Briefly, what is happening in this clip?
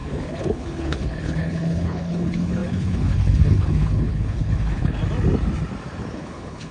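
A motor vehicle's engine passing close by on the street.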